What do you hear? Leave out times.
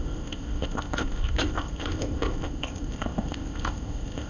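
Close-miked chewing and biting of tteokbokki rice cakes in sauce: quick, irregular mouth clicks and smacks throughout.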